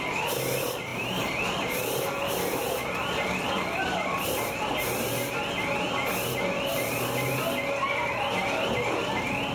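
Mechanical carousel and its rider-operated creatures running: a rising whine repeating about three times a second over a low hum, with short bursts of hiss coming and going.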